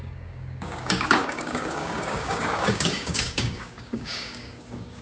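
A ragdoll kitten's paws scampering and a toy mouse skittering across a hardwood floor and rug: a run of irregular sharp clicks and rustles starting about a second in, after a low steady hum.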